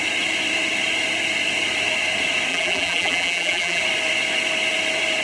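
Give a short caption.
Countertop blender running steadily at high speed, blending a smoothie.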